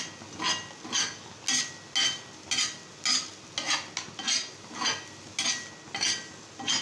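A metal spatula scraping and tapping on a tawa in an even rhythm of about two strokes a second, each stroke with a short ring, as soft egg is gathered in from the edges to make kalakki.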